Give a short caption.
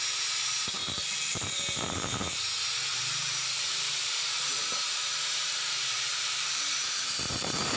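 Handheld electric power tool working on a motorcycle seat cowl: a loud steady high hiss and whine, with a deeper grinding sound cutting in and out several times as the tool bears on the part.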